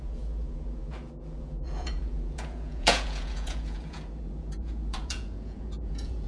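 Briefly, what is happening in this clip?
Metal clinks and clatters of a spatula against an oven rack as a pizza is slid out of the oven and set down on a plate.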